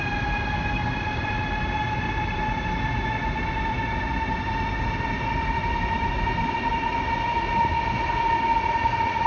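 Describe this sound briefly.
High-speed electric train pulling through a station.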